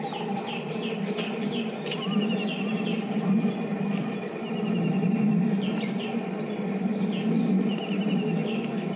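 Birds chirping and giving quick repeated trills over the low, steady rumble of a passenger train running away into the distance.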